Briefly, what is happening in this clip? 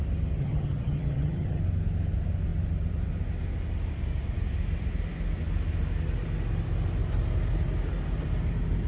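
Semi truck's diesel engine idling: a steady, even low rumble.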